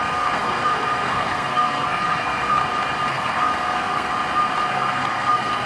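HO scale model coal hopper cars rolling past on the track, their wheels making a steady clatter over a constant high hum. About five and a half seconds in, a brighter, rhythmic clicking begins.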